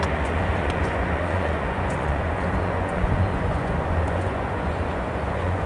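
Diesel engines of a ten-car JR Central Series 85 express train running as the train draws away, a steady low drone.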